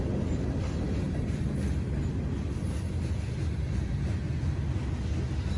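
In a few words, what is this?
freight train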